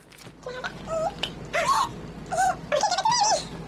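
A run of about five short, high-pitched whimpering cries, each rising and falling in pitch.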